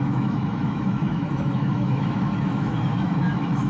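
MTR M-Train electric metro train heard from inside the car while running: a loud, steady low rumble of wheels on rail and running gear.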